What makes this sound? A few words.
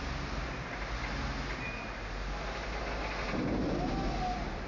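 machinery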